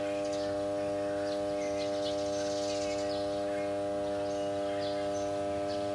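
Large oil-filled substation power transformer humming steadily, a hum made of several held tones at once. Birds chirp faintly over it.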